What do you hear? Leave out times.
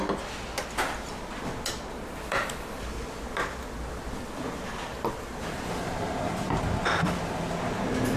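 Cutlery and dishes clinking at a restaurant table.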